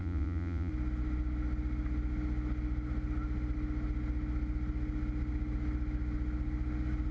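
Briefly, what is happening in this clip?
A Cessna's piston engine and propeller running steadily in flight, heard inside the cockpit as a loud, even drone.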